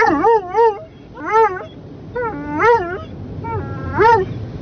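Doberman pinscher barking and whining in about five loud, high-pitched, wavering yelps, each bending up and down in pitch, alarmed by the automatic car wash working on the car around it.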